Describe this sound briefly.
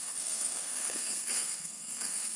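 Grass and undergrowth rustling and crackling with irregular sharp snaps as fodder grass is cut by hand with a sickle, over a thin, steady high-pitched whine.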